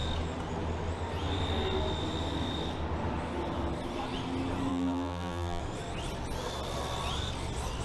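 High thin whine that comes and goes several times, some bursts sliding up in pitch, over a steady low rumble: electric motors of radio-controlled drift cars on throttle and off.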